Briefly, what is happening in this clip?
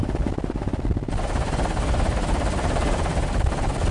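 Helicopter rotor noise.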